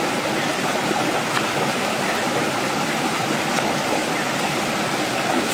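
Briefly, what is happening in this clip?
A shallow rocky stream flowing steadily.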